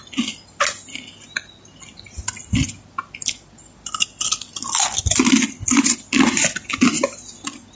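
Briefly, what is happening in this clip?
Close-up chewing of crunchy ghost chili pepper potato crisps.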